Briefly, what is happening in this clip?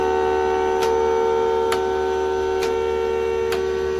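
Mini 3D-printed Federal Signal Thunderbolt 1003 siren sounding a steady tone as its horn rotates.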